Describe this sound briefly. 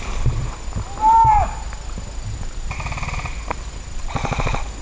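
Hard, rasping breaths of someone running through forest undergrowth.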